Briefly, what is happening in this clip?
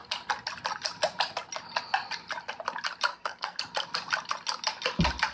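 Wire whisk beating raw eggs in a glass bowl.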